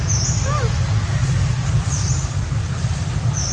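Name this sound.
bird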